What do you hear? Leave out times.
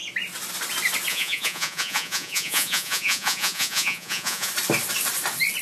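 Young pullets dust-bathing in loose sand: long bursts of rapid scratching and wing-flapping that flick sand about, with short high peeping calls between the bursts.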